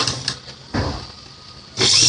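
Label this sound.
sewing machine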